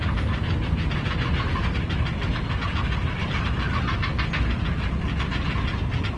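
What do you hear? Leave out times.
Grey heron chicks begging in the nest with a continuous, fast ticking chatter, a sign of chicks asking the adult for food.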